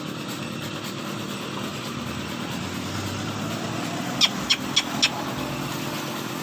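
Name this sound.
engine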